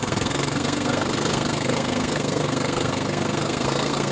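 A small boat engine running steadily, its beat a fast, even pulse.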